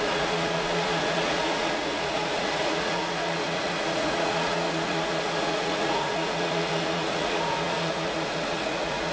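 HP large-format printer running while it prints, giving a steady mechanical hum of fans and drive with a few held tones.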